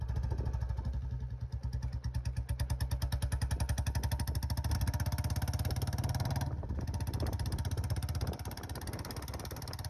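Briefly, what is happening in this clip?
Royal Enfield Bullet 350 J-series single-cylinder engine running loud through an aftermarket short-bottle 'Mini Punjab' silencer while the bike is ridden, a rapid, even beat of exhaust pulses. The throttle eases off and opens again a few times.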